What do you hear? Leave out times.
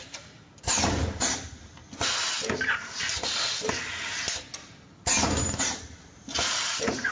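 Automatic steel-rule creasing and bending machine working through its cycle.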